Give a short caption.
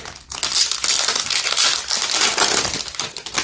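Foil wrapper of an Upper Deck hockey card pack being torn open and crinkled.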